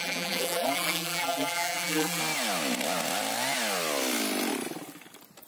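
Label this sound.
chainsaw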